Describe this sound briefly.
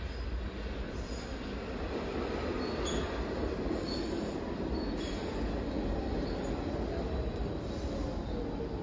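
Subway train pulling into a station, rumbling on the rails, its motor whine falling steadily in pitch as it slows to a stop.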